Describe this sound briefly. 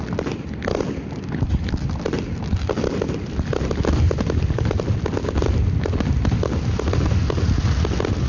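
Aerial fireworks display: a loud, rapid barrage of shell launches and bursts, the reports coming so fast they run together without a break.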